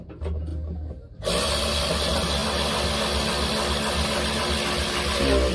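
Small cordless power tool running steadily for about four seconds against the screws of a pickup's door trim panel, then winding down with a falling pitch. A few light knocks come before it starts.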